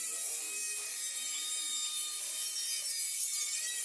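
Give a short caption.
Angle grinder with a cutting disc slicing through thin sheet metal: a steady high whine over a hissing rasp of the disc on the steel.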